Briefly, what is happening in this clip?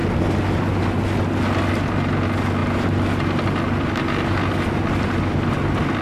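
Motorboat engine running steadily at a constant hum.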